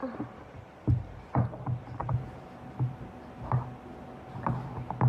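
Handling noise: a series of about six sharp knocks and taps as small plastic containers and packages are picked up and set down close to the microphone, the loudest about a second in.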